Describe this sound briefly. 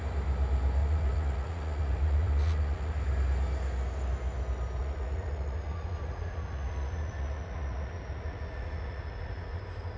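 Two Canadian Pacific diesel locomotives passing with an intermodal freight train.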